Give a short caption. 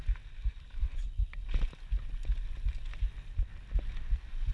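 Scott Spark mountain bike ridden fast down a dirt trail, heard through an action camera's microphone: a dense, rapid low thumping from wind and trail shocks, with scattered sharp clicks and rattles from the bike. The rider calls the thumping his heartbeat.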